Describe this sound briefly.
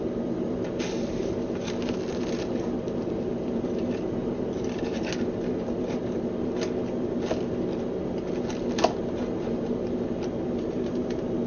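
Chopsticks clicking and scraping against a metal grill rack and a metal bowl as grilled mochi is lifted off, with a few sharp clinks standing out. Under them runs a steady low hum of several tones.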